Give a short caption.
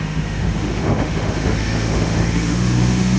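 Engine of a pickup-type safari truck running as it drives along a rough dirt road, its pitch rising and falling as it speeds up and slows.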